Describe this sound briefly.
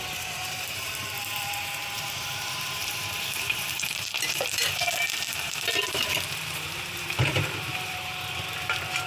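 A wheat-flour pudla sizzling in oil on an iron tawa, with a flat metal spatula scraping and clinking against the pan again and again as it is pressed and turned.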